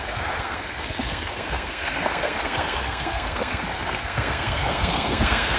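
Wind blowing across the microphone and small crashing waves lapping at a lake shore: a steady, even rush with a low rumble from the wind.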